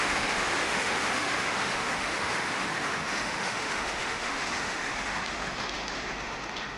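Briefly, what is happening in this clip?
Large audience applauding steadily.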